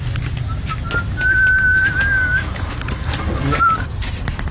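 A person whistling: one long, slightly wavering note starting about a second in, then a short note near the end, with a few light clicks.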